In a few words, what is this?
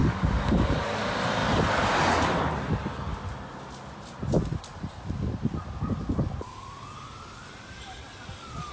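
siren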